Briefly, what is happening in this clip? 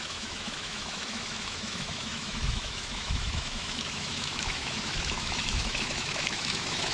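Small mountain stream running, a steady rush of flowing water.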